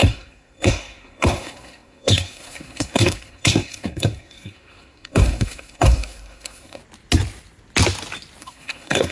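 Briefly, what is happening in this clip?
Hatchet blows chopping branches off a felled tree trunk.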